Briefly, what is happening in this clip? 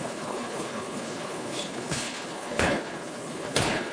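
Drop-forging hammer striking hot steel in a closed die to forge connecting rods.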